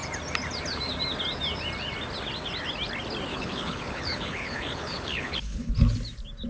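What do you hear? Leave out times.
Many small birds chirping and twittering together over a steady outdoor hiss.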